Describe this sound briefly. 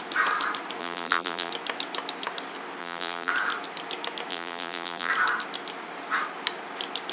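Wet banana cake batter being beaten by hand with a metal utensil in a glass bowl: rapid, steady clicking of the utensil against the glass.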